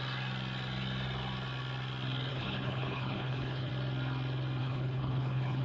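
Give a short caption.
Plate compactor's engine running with its plate vibrating: a steady engine hum with a deep low throb.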